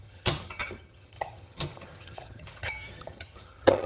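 A chef's knife chopping fresh dill on a wooden cutting board in about half a dozen irregular strokes, with a couple of light clinks.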